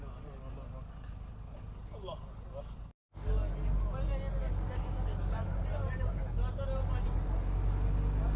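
Bus engine and road rumble heard from inside the cabin, with voices chattering over it. The sound cuts out for an instant about three seconds in and comes back with a heavier rumble.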